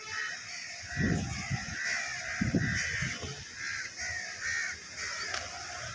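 Crows cawing over and over, a steady string of short calls. About a second in and again a second and a half later come two dull low thumps, the loudest sounds here.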